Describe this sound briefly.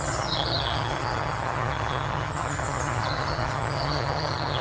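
Small birds singing and calling, with many short chirps and quick falling notes, over a steady low outdoor rumble.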